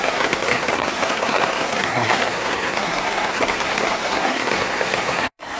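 Rain pattering on a plastic tarp shelter: a steady crackling hiss with scattered small taps. Near the end, after a short break, a high, drawn-out voice starts.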